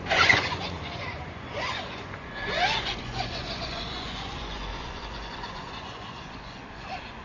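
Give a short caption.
Traxxas Stampede RC monster truck driving in short bursts on concrete, four whirring spurts of motor and tyres that rise and fall in pitch.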